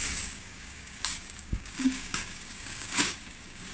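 Plastic wrapping and bubble wrap rustling and crinkling as they are pulled off and handled, with several short crackles and one soft low thump a little under two seconds in.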